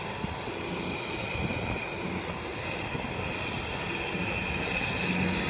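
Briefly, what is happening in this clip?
Kubota M6040SU tractor's diesel engine working under load while its rotary tiller churns through a flooded rice paddy.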